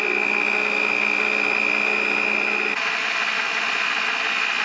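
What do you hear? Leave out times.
Electric mixer beating cake batter, a steady high motor whine.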